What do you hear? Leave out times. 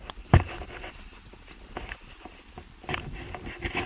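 Handling noise on a pole-mounted action camera during a paraglider launch: scattered clicks and knocks.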